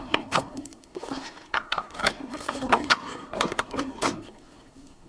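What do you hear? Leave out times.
A ring of keys jangling as fire alarm pull stations are reset one after another with their keys, with many sharp clicks and snaps from their locks and covers.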